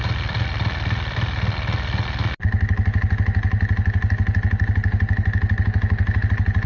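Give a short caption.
Yamaha Y15ZR motorcycle's single-cylinder engine running steadily at idle, with the dry clutch rattling. It plays as two clips.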